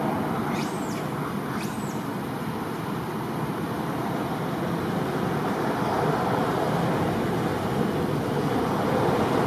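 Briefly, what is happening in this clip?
Steady rushing outdoor background noise, like distant traffic or wind.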